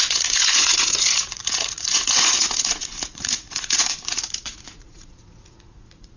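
Foil wrapper of a trading card pack being torn open and crinkled, a loud crackling for about five seconds. It then gives way to faint light ticks as the stack of cards is slid out and held.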